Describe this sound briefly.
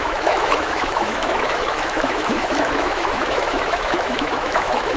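Snowmelt mountain stream flowing: an even, continuous rush of water with small, scattered splashes.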